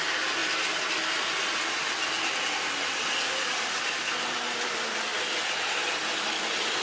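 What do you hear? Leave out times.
Model railway train running steadily around the layout, the locomotive's small electric motor and the wagon wheels on the rails making a continuous mechanical running noise.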